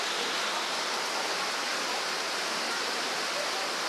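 Heavy rain pouring down and splashing on wet ground, a loud, steady rushing hiss.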